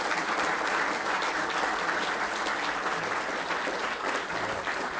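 An audience applauding steadily, many people clapping at once.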